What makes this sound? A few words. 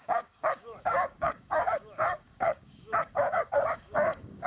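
dog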